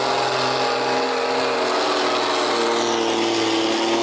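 A tractor engine running steadily at a low speed, its pitch creeping up a little near the end.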